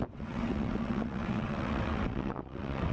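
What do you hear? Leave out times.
London buses and road traffic passing: a steady drone of engines and tyres with a low engine hum that shifts in pitch and a few brief dips in level.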